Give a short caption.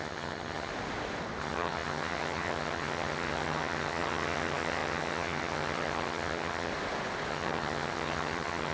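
Steady rush of airflow over the onboard camera of an FPV model aircraft in flight, with a faint, steady motor hum underneath.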